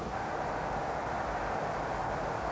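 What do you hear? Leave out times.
Steady murmur of a large football stadium crowd.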